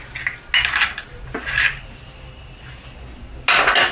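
Eggs being cracked open over a mixing bowl: a few short sharp taps and shell cracks against the bowl, with a louder clatter near the end.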